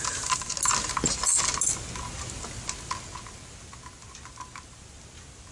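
A quick run of clicks, taps and rattles over the first two seconds, thinning to faint ticks by about five seconds in: handling noise as the phone is moved and a plastic cup is picked up to drink from.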